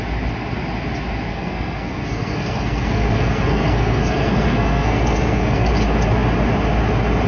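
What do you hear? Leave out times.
Steady cabin noise of an Airbus A220 airliner in flight: a dense, low rush of engine and airflow noise with no rhythm.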